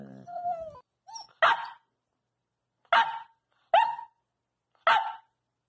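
A dog's short, low whining grumble, then a puppy barking for a treat: a small yip followed by four sharp barks about a second apart.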